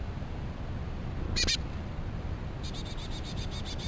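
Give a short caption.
Animal calls over a steady hiss: a short high-pitched pulsed series, one sharp call.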